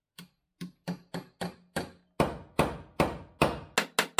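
Hammer blows driving a stainless steel sleeve onto an aluminium wheel-spacer core held in a vise, a press fit. Each strike is sharp with a short metallic ring; lighter blows at first, heavier from about halfway, then quicker, about four a second, near the end.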